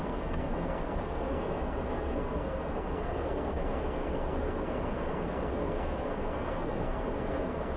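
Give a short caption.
Cabin noise of a coach cruising on a highway: steady engine drone and road rumble.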